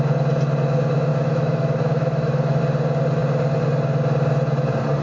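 Electric potter's wheel motor humming steadily as the wheel spins during trimming, dropping away about five seconds in.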